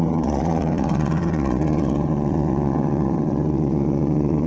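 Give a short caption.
Inboard engines of a large charter fishing boat running with a steady, loud drone as it passes within feet alongside, its propellers churning the water.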